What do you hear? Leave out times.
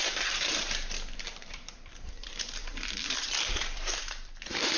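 Foil trading-card pack wrappers being torn open and crinkled by hand, in repeated bursts of crackling.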